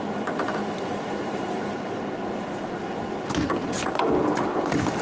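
Table tennis rally: the celluloid ball clicks sharply off bats and table in quick succession, starting about three seconds in after a stretch of low, steady background hum.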